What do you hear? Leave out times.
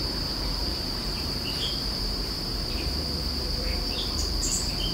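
Outdoor ambience: a steady, high-pitched insect drone, with birds chirping briefly many times over it.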